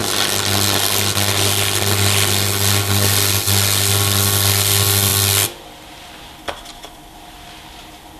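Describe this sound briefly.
Electrolytic weld cleaner's brush fizzing and crackling against a steel weld.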